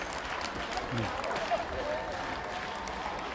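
Spectators applauding: many quick, scattered hand claps, steady throughout, over the chatter of a crowd.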